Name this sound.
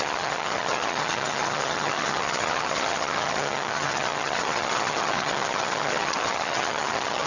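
rain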